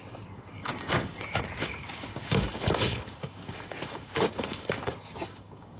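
A garden basket swing swinging and twisting on its chains, giving a scatter of sharp knocks and clicks, several of them close together in pairs, with a faint thin squeak about one and a half seconds in.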